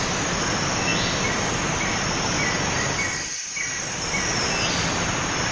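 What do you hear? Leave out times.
Fast mountain stream rushing and splashing down rocky cascades, a steady wash of water noise, with birds chirping over it in short repeated calls.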